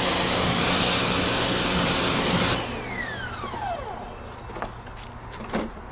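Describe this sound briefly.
Pressure washer running and spraying with a steady hiss and hum.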